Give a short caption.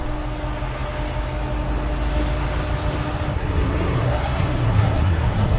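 A TransPennine Express Class 68 diesel-electric locomotive (Caterpillar V16 engine) approaching with its train: a steady low hum from the locomotive.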